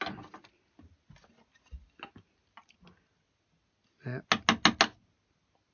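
Wood chisel being tapped with a mallet into pine: a quick run of about five small, sharp taps about four seconds in, after a few faint clicks of tool handling.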